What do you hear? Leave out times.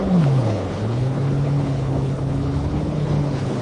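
Yellowfin center console's quad Mercury 350 outboards running through rough inlet chop.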